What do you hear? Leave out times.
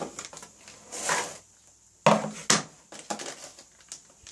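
Hands unpacking a toy set: cellophane and plastic bags crinkling and a cardboard box rustling as plastic pieces are pulled out.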